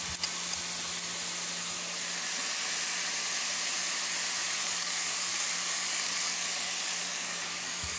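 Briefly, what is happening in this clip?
Ground chicken sizzling in a non-stick frying pan while being stirred with a wooden spatula.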